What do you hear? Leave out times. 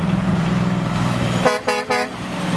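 Kenworth logging truck's diesel engine running steadily as the loaded truck passes close by.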